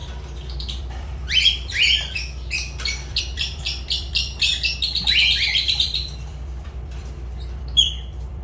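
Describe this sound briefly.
Fischer's lovebirds chirping and squawking.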